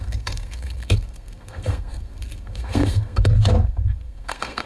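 Scissors cutting through thin cardboard in a few separate snips, the loudest cluster about three to four seconds in, with low bumps from handling the taped form on the table.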